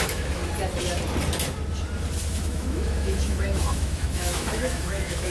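Shop background: a steady low hum, with a sharp click just after the start and another about a second in, and faint voices.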